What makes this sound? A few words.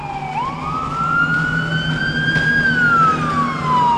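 siren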